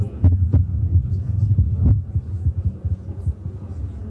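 A loud low electrical hum with uneven throbbing and three sharp pops, about half a second, three quarters of a second and two seconds in: sound-system noise while the film's missing audio is being worked on.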